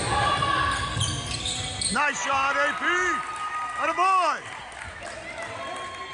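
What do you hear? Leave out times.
Basketball game sounds in a large gym.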